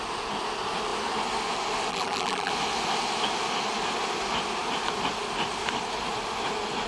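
Steady buzzing of a honeybee colony over its opened hive, with many bees on the exposed comb.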